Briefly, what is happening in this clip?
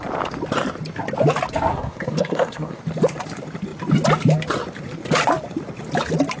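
Mud volcano bubbling: an irregular run of gurgles and wet plops as gas bubbles burst through the mud slurry in its vent.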